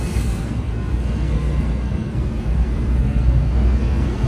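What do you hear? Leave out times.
Steady rumble of road traffic, motor vehicles running on a busy road.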